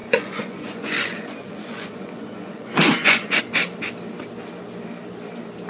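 A person's sharp breathing: a run of five quick puffs of breath about three seconds in, the first the loudest, with a few fainter breaths around it.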